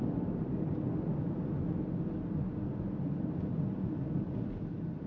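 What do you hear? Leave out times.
Cabin noise of a 2023 BMW X7 M60i with its twin-turbo V8 cruising at steady speed: an even low hum of engine and tyres on the road.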